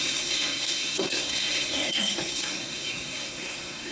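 Slice of bread sizzling in a frying pan over a strong gas flame, a faint steady hiss with a few small clicks.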